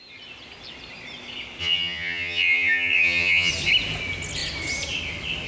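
Birds chirping, fading in from silence, with a cluster of louder chirps a little past the middle.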